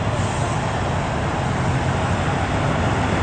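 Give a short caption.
A jet airliner passes overhead at the airport.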